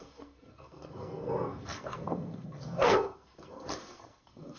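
Dogs growling as they play-fight, with one loud bark about three seconds in.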